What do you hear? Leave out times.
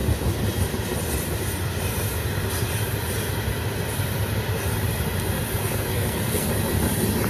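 Freight train of loaded stone hopper cars rolling past: a steady rumble of steel wheels on rail with clicking and squealing.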